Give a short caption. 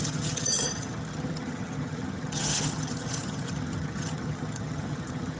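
Sporadic kitchen handling sounds: a few brief clinks and knocks.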